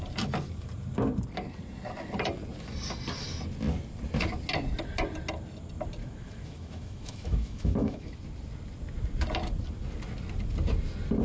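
A steel pry bar levering at the upper mount of a worn front shock absorber to work it free. It makes irregular metal scrapes and clunks, with a few sharper knocks.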